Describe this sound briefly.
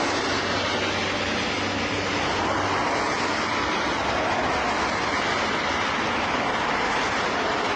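A steady rushing of storm wind on the microphone, blended with the low rumble of a twin-engine airliner's jet engines as it begins its takeoff roll on a wet runway.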